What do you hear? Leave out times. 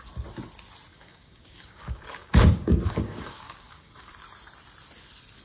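Glossy slime worked by hand, making sharp wet clicks and pops as it is pressed and squeezed between the fingers. Later on it gives denser crackling squelches as it is kneaded and mixed.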